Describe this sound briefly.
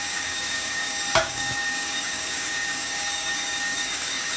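Electric stand mixer running steadily, whipping egg batter for a sponge cake, with a constant motor whine over its hum.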